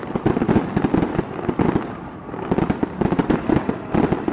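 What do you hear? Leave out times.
Fireworks display going off at close range: a dense, continuous barrage of bangs and crackling.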